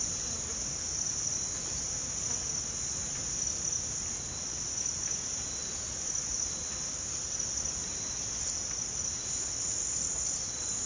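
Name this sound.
insects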